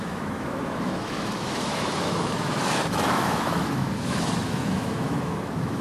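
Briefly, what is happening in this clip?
Surf washing onto a sandy beach, with wind rumbling on the microphone; the wash swells a few times.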